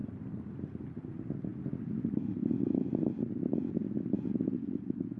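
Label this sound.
rocket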